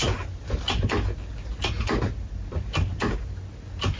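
Hand-pumped hydraulic crimping tool being worked stroke by stroke, giving faint short clicks, often in pairs, about one pair a second, as its dies close a lug onto 4/0 cable near the end of the crimp.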